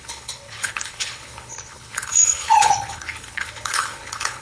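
Puppies eating kibble, with scattered crunching and clicking, and one puppy gives a short, falling whimper almost three seconds in.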